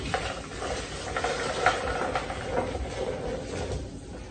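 Cream soda poured from a measuring cup into a blender jar over ice, a faint steady pouring with small ticks.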